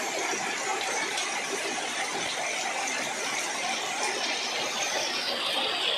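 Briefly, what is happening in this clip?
Heavy rain pouring steadily onto leaves and muddy ground, a dense even hiss.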